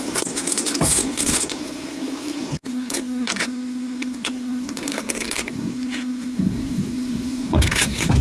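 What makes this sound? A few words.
angle grinder, metal parts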